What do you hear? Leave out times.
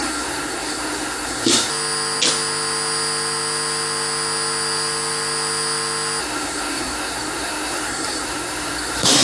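Dead air on the event's sound feed.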